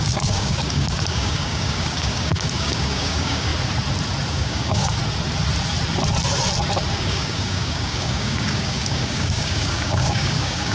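Steady rain and wind noise, with wind rumbling on the microphone and a few scattered sharp taps.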